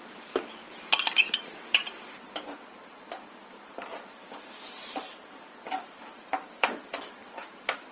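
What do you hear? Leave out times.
Spoon and spatula scraping and tapping as a spiced yogurt masala is tipped from a glass bowl into a nonstick frying pan and stirred to fry, in scattered irregular clicks and scrapes, with a faint sizzle.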